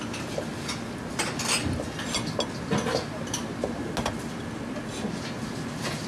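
Scattered light clicks and taps of kitchen handling: fingers working mandarin segments on a ceramic plate, then a sharper knock about four seconds in as the metal seasoning shaker is picked up off the stainless-steel counter.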